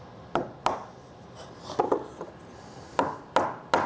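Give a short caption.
A soft-faced mallet knocks wooden loose tenons into tight-fitting, CNC-cut mortises and taps the mating board down onto them. The knocks on wood come in quick runs of several strikes.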